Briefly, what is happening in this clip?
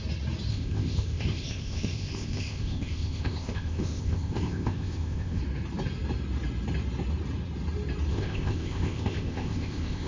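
Freight train of open gondola wagons rolling past: a steady loud rumble with the wheels clicking over the rail joints.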